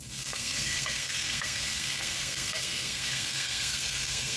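Cubed raw chicken breast sizzling steadily in hot olive oil in a nonstick skillet, the sizzle starting just as it goes in. A wooden spoon stirring it gives scattered light clicks and taps against the pan.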